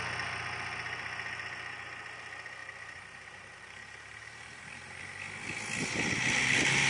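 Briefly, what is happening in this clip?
Vermeer RTX450 riding trencher's 50 hp engine running at low speed.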